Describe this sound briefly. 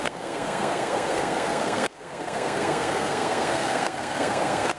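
Steady rush of river water from the East Fork of the San Gabriel River.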